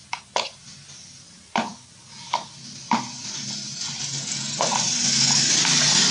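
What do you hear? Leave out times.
A mixing stick tapping and scraping against a thin plastic cup while scraping thick epoxy resin out of it into another cup.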